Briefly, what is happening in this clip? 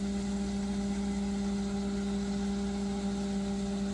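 Tractor-driven grinder mixer running steadily while loose hay is fed into its hammer mill, a constant machine hum.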